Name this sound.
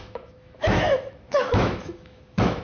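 crying man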